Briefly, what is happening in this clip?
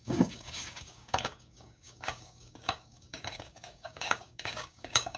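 Dough being scraped by hand out of a glass mixing bowl: scattered light knocks and clinks of the glass bowl.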